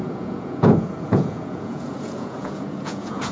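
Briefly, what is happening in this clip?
A few sharp knocks.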